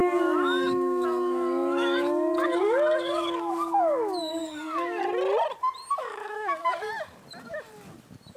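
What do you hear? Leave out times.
People and wolves howling together: a chorus of long, overlapping howls at several pitches, some wavering and gliding.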